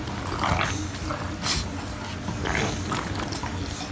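English bulldog puppies playing tug with a plush toy: a few short breathy dog noises, with the toy and bedding rustling.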